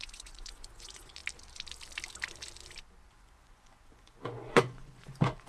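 Water splashing and trickling into the urine-diverting front bowl of an Air Head dry separating toilet during a pour test. It stops about two and a half seconds in, and two sharp knocks follow near the end.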